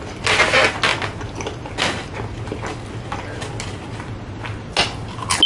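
Close-up crunchy bites and chewing of a fried pork egg roll (lumpia). About four and a half seconds in come two sharp clicks and then a short high beep.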